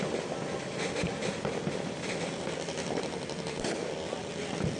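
Fireworks display going off: a run of irregular bangs and crackling pops over steady background noise.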